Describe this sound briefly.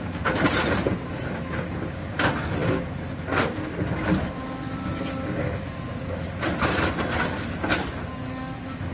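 JCB JS-series tracked excavator working: its diesel engine runs steadily while the steel bucket digs and scrapes into broken shale. Rocks knock and clatter irregularly throughout as stone breaks loose and tumbles.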